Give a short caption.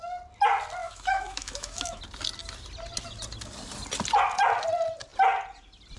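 A dog yipping and barking in several short bouts, with rustling in between.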